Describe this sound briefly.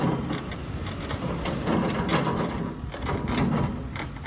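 Diesel engine of a JCB telescopic loader working under hydraulic load as its silage grab bucket tips silage into a trailer, with knocks and clanks from the bucket.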